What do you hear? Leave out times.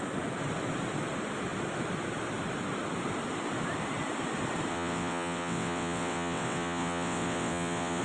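Water pouring over a long, low concrete weir and churning into white water at its foot: a steady, unbroken rush.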